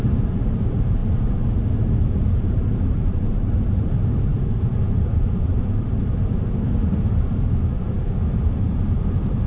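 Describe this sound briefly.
Steady low rumble of a car's road and engine noise heard from inside the cabin while driving at highway speed.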